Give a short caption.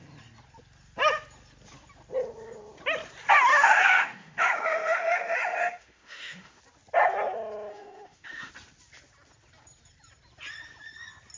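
Several dogs barking and yipping in short, sharp outbursts as they squabble over a shared food bowl.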